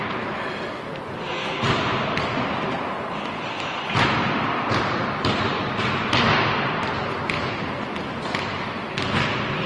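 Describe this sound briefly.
Basketballs bouncing on a gym's hardwood floor.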